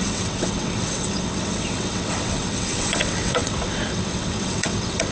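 Percussion lock of a Pattern 1853 Enfield rifled musket being cocked: its hammer is drawn back with four sharp metallic clicks in two pairs, the loudest about four and a half seconds in. A steady faint background hiss runs underneath.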